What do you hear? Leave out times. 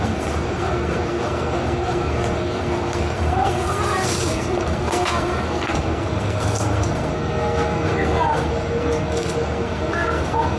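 Cardboard snack box and foil chip pouch being opened and handled.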